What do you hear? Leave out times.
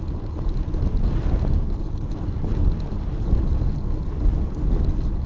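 Steady rush and rumble of wind and tyre noise on a bicycle-mounted camera's microphone while riding at about 24 km/h on an asphalt cycle path.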